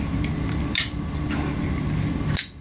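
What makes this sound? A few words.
folding knife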